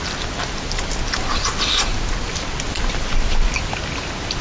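A person eating curry and rice with a wooden spoon: soft scattered clicks and scrapes of the spoon against a wooden plate, with chewing. A brief low rumble comes a little past three seconds in.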